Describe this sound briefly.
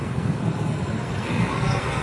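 Motorcycle engine running steadily, heard from the rider's seat, with a low rumble of city traffic around it.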